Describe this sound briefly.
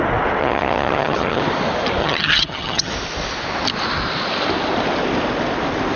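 Whitewater rushing and splashing around a kayak running a creek rapid, steady and loud, with wind noise on the microphone.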